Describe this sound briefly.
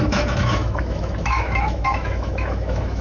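Thick, creamy soup being stirred in an enamelled Dutch oven, first with a whisk and later with a wooden spoon: a soft sloshing of liquid, broken by scattered clinks and taps of the utensil against the pot.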